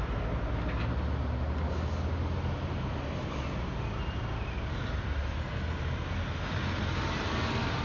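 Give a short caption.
Loaded logging trucks driving past close by, their diesel engines rising in pitch as they pull away.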